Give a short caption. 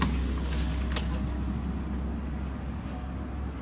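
A small dog treadmill running at a very low setting: a steady low motor hum with the belt turning.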